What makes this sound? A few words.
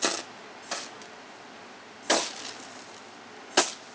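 burning magnesium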